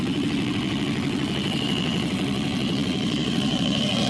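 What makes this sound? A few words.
boat engine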